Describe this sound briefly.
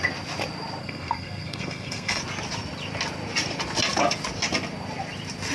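A small wood fire being lit under a metal trivet.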